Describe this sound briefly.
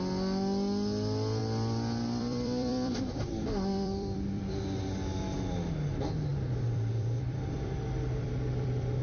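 The Honda Civic's H23A/B16 (H2B) swapped four-cylinder engine, heard from inside the cabin while driving.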